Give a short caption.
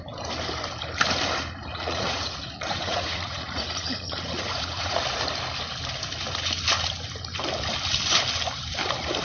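Shallow river water splashing and sloshing around a person wading and shoving a bamboo-framed push net through it, with many short splashes one after another.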